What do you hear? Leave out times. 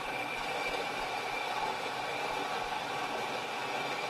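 Index vertical milling machine running steadily, its spindle turning an edge finder, while the table travels along the X axis: an even mechanical hum with a light rattle.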